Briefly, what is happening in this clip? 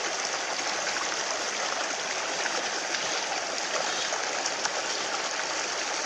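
Steady rush of flowing water.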